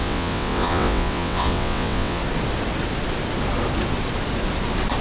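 Three faint, sharp computer mouse clicks, about a second in, just after, and near the end, over near silence.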